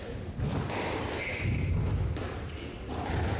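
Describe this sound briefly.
A squash rally: the ball being struck by rackets and smacking off the walls again and again at an irregular pace, with short high squeaks of shoes on the wooden court floor in between.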